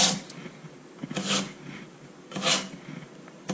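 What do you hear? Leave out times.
Chef's knife drawn through a handheld pull-through knife sharpener.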